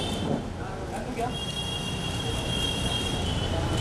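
A steady high-pitched whine of a few close tones together comes in about one and a half seconds in, over a low background hum.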